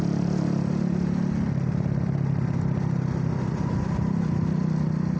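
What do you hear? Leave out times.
Motorcycle engine running steadily while riding, its pitch shifting a few times as the throttle changes.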